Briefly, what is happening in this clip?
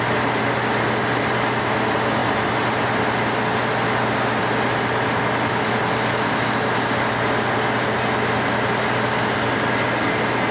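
Steady, loud engine drone with a low hum and a broad hiss over it, like emergency vehicles running at a fire scene.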